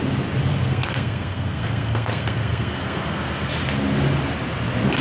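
A few short, sharp plastic clicks and knocks as a Mini Cooper's plastic wiper cowl panel is handled and fitted, over a steady low mechanical hum.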